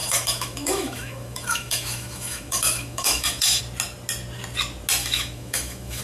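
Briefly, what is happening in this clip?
Metal spoon scraping and tapping against glass bowls as cream is spooned out, with scattered sharp clinks and knocks of glassware set down on a stone countertop.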